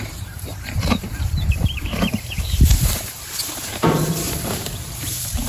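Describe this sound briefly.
Yearling Percheron draft horses eating from a round hay bale, with scattered crackling and rustling of hay and chewing over a low rumble.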